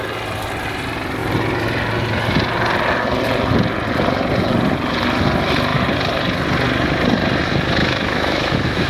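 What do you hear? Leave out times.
Military helicopter flying low overhead in an air display, its rotor chopping steadily and its engine note shifting as it passes.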